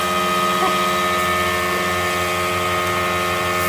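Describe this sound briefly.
Electric chain hoist motor running with a steady whine while it lifts a dozer radiator on chains.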